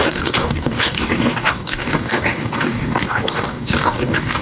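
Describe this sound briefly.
Close-miked eating sounds.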